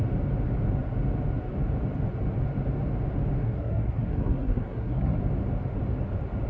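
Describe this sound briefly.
A car driving steadily, its engine and tyre noise a low, even hum that holds without change.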